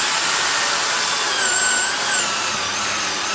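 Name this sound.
chainsaw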